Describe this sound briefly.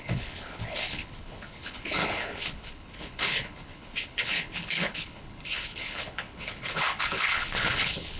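Small scissors cutting paper: a long run of faint, irregular snips and crisp paper sounds.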